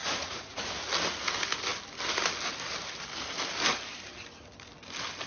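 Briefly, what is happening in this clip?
Clear plastic bags wrapping clothing crinkling and rustling as they are handled, in irregular crackles.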